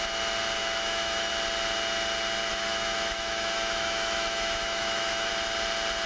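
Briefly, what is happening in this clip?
A winery pump running loudly and steadily, with a whine of several steady tones, as it circulates grape must through hoses in a vat.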